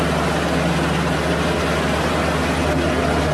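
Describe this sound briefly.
Diesel engine of a Toro Groundsmaster 3280D ride-on mower running steadily as the mower drives along, heard from the operator's seat.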